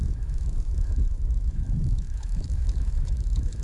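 Steady low rumble of wind and river current on the microphone, with faint scattered ticks throughout.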